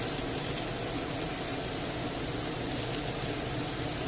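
Chopped onion, garlic and peppers sizzling steadily in olive oil in a frying pan.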